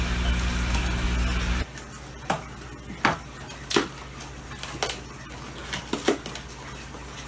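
A steady low hum that cuts off suddenly about one and a half seconds in, then scattered light scrapes, taps and rustles of hands opening a cardboard shipping box and lifting its flaps.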